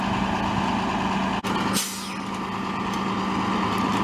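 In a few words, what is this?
tow truck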